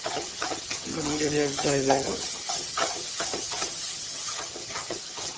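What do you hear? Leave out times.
Wooden spatula stirring and scraping scrambled egg and drumstick leaves in a nonstick kadai, over a steady sizzle of frying.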